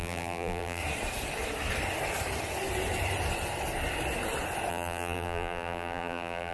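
A train passing on the rails: a steady rumble with a high hiss that dies away about five and a half seconds in.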